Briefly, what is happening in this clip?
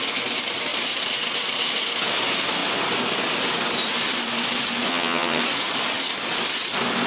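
Food-processing machinery running, with dried rice grains rattling across metal conveyors and vibrating trays: a steady, dense hiss like rain with a faint hum underneath.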